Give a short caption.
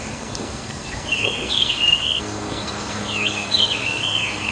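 Female Eurasian teal calling.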